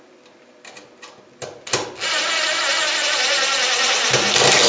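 Cordless drill driving a screw into a ceiling joist to fasten an electrical box. After a few light clicks the motor runs steadily for about two seconds, then grows louder for the last half second.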